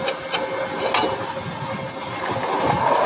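A few faint clicks and knocks as a MIG welding gun is set against a steel frame gusset, then a rising rush of noise near the end.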